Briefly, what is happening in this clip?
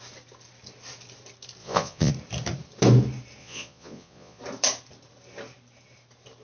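Hair being brushed and combed, with scratchy strokes and rustles, broken by irregular bumps and knocks of handling close to the microphone.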